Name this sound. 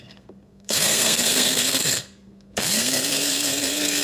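coffee grinder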